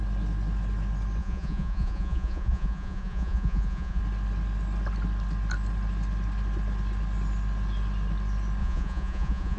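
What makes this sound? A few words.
machine hum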